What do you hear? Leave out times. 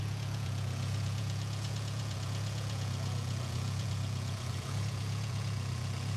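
Dodge Neon's four-cylinder engine idling steadily with the hood open, just started after an engine-harness swap. An idle air control circuit fault code is still logged.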